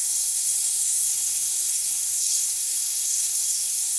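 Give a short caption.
Gas torch flame hissing steadily while it heats a steel joint for silver soldering, with solder wire fed into the flame.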